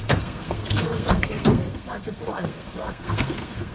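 Plastic swan pedal boat under way, its paddle wheel churning the water with a low rumble, and irregular sharp clicks and knocks from the hull and pedal mechanism. Low voices are heard briefly in the middle.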